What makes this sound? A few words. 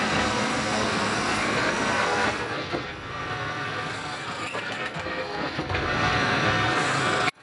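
lathe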